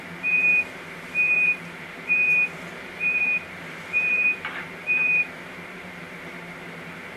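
A Märklin ICE model train's ESU sound decoder sounding door-closing warning beeps through its speakers: seven short, high, evenly spaced beeps a little under a second apart, stopping about five seconds in. There is a steady low hum underneath and a faint click about four and a half seconds in.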